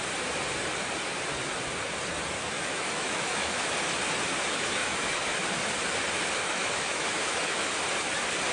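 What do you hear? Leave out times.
Heavy rain falling steadily, a dense, even hiss with no break.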